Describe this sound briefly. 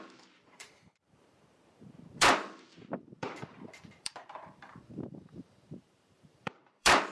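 Sig Sauer 516 piston-driven AR-style rifle in 5.56 firing six single shots at uneven intervals.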